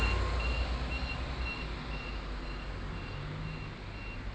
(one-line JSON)
{"title": "富泉飯店, 礁溪鄉德陽村 - Traffic Sound", "date": "2014-07-21 18:56:00", "description": "In front of the hotel, Traffic Sound\nSony PCM D50+ Soundman OKM II", "latitude": "24.83", "longitude": "121.77", "altitude": "14", "timezone": "Asia/Taipei"}